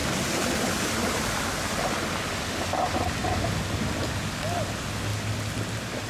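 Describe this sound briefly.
Wakeboard and towing car ploughing through shallow floodwater: a steady rushing of spraying water, with rain falling.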